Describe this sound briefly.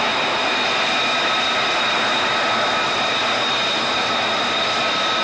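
F-35B Lightning II's jet engine running at taxi power: a steady, loud rush of jet noise with a high-pitched turbine whine made of several held tones.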